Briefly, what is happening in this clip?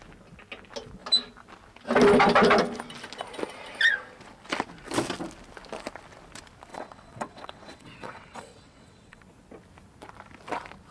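Footsteps on gravel and a run of clunks and rattles as a Jeep Wrangler's rear swing-out tailgate and spare-tire carrier are unlatched and swung open.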